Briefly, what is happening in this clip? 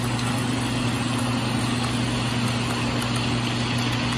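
HO scale model diesel locomotives running on the layout, with a steady low engine-like hum.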